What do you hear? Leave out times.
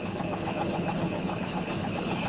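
PCC streetcar sound: a steady running hum.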